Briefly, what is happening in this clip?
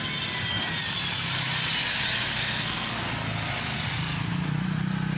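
Road traffic.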